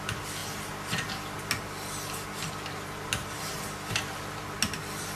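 Wicked Edge 1500-grit sharpening stones stroked along the edge of a Hogue EX-03 knife blade: a light scraping rub with several sharp ticks at uneven intervals as the stones meet the steel.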